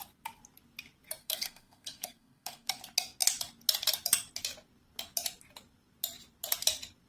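Metal utensil scraping thick tomato paste out of a glass jar, a quick series of short scrapes and clinks against the glass, about two a second.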